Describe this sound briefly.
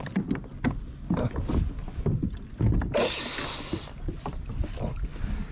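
Knocks and clatter of gear being handled against a kayak's hull and pedal drive.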